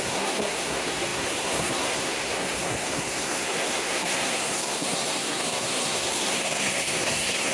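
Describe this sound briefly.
Mountain stream rushing over rocks.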